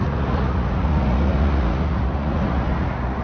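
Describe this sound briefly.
City road traffic: motor vehicles going by.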